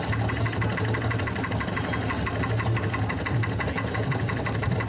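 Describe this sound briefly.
A small engine running steadily, with a low hum and a fast, even beat.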